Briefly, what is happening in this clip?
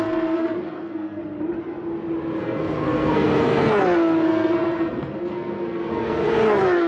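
Porsche 911 GT3 Cup race cars' flat-six engines at full throttle passing close by on the straight, three in turn.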